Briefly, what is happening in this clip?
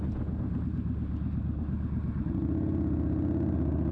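Motorcycle engine running under way.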